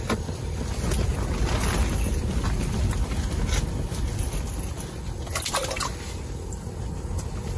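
Low, steady rumble of strong wind buffeting a fabric ice-fishing shanty, with one sharp click about five and a half seconds in.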